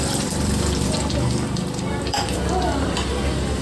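Chicken curry sizzling in a pan as water is poured in and stirred with a spatula, with one sharp knock about two seconds in.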